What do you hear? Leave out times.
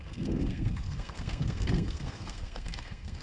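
Mountain bike riding fast down a dirt and rock singletrack: tyres crunching over the ground, the bike rattling and clicking over bumps, and low wind rumble on the microphone that rises and falls.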